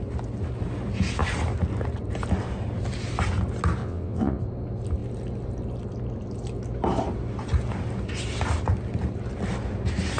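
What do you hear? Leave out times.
Spatula stirring a thick, wet conch-fritter batter in a plastic bowl: irregular squelching and scraping strokes, with a few sharper knocks.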